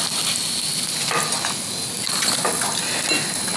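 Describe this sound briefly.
Kitchen work: a knife tapping and scraping on a wooden cutting board and utensils clinking, a dozen or so short, irregular clicks and knocks over a faint steady hiss.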